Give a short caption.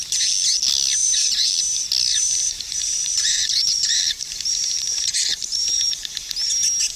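Swiftlets twittering in a dense, high-pitched chatter, the kind of swiftlet call played as a lure to draw the birds to a nesting house.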